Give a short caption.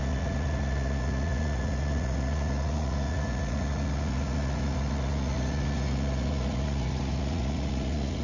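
Kubota BX23S tractor's three-cylinder diesel engine running steadily.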